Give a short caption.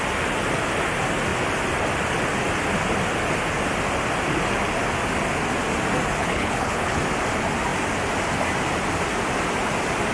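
Steady rush of running mountain water.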